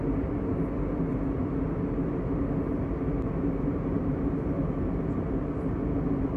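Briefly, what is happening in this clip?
Steady cabin noise of an airliner in flight: the even rush of engines and airflow with a constant low hum running under it.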